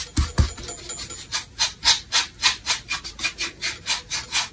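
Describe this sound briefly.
Paintbrush bristles scrubbing against a lamp base in quick back-and-forth strokes, dry-brushing white paint onto it.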